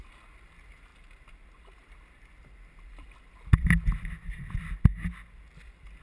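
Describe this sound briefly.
Water swishing and lapping around an open canoe's hull while it is paddled on a moving river, with the splash of single-blade paddle strokes.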